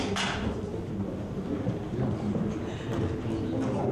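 Background murmur of people talking and moving about as a meeting breaks up, with two short bursts of noise right at the start.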